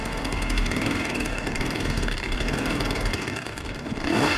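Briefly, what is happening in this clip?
Husaberg TE 300 two-stroke enduro bike engine running and revving under the rider.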